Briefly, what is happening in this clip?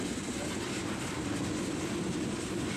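Loaded CSX coal train's open-top coal cars rolling past with a steady, loud rumble of steel wheels on rail.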